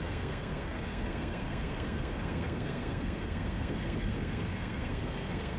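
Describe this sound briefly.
Empty coal hopper cars of a freight train rolling past: a steady, unbroken noise of steel wheels running on the rails.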